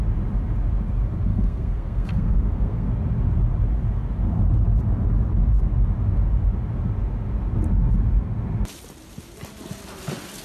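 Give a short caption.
Steady low rumble of a car, heard from inside the cabin.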